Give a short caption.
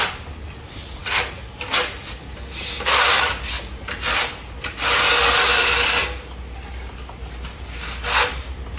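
Irregular scraping strokes of a trowel spreading tile adhesive across the back of a ceramic tile, most of them short.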